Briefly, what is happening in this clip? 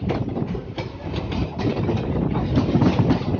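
Moving Indian Railways passenger train heard from an open coach doorway: a steady running rumble with frequent irregular clicks of the wheels over rail joints and points.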